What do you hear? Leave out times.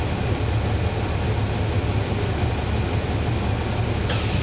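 Cummins ISL9 inline-six diesel of a NABI 40-SFW transit bus running steadily with a low rumble, heard from on board.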